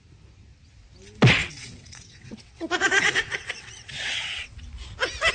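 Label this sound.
impact and cries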